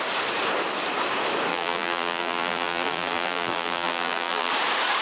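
Ocean surf breaking and washing over shallow water at the shoreline, a steady rushing.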